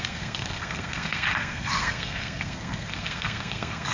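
Two short bird calls, one about two seconds in and one near the end. They sit over a faint low steady rumble and scattered light clicks.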